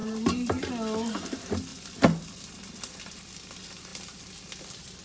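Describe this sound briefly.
Air fryer basket of breaded perch being handled and slid into the fryer body.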